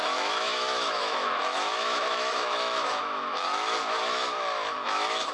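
Ford Mustang doing a burnout: the engine is revved up and down about once a second while the spinning rear tyres squeal.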